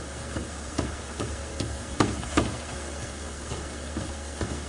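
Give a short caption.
Irregular knocks and clicks, scattered and uneven, over a steady low hum.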